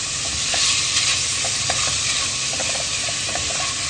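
Diced chicken cubes sizzling steadily in hot oil in a pot, with a spatula stirring through them and making a few short scraping ticks.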